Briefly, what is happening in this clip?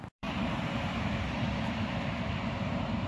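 Steady outdoor rumble of nearby road traffic mixed with wind on the microphone.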